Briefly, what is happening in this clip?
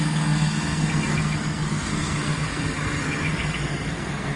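Single-engine Cessna's piston engine and propeller running steadily as it lands.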